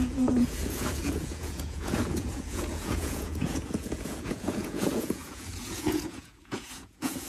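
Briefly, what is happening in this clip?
Paper wrapping and a cloth dust bag rustling and crinkling as a handbag is unwrapped and lifted out of its cardboard box, with small handling taps.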